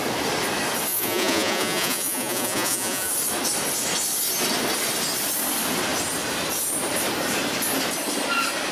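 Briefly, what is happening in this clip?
Freight cars of a passing BNSF intermodal train, double-stack container cars and trailer flatcars, rolling by at close range. The steel wheels on the rails make a steady, loud rumble broken by frequent sharp clicks and knocks.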